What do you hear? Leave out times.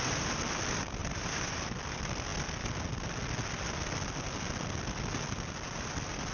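Freefall airflow rushing over the camera's microphone: a loud, steady wind noise that keeps up without a break.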